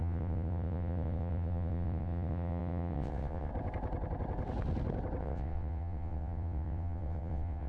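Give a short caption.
Yamaha Serow's single-cylinder engine running under way, its pitch rising and falling several times with throttle and gear changes.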